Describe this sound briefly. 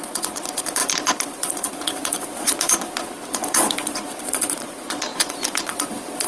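A spoon stirring egg yolk and yogurt in a glass dish, clinking and scraping against the glass in irregular runs of quick clicks.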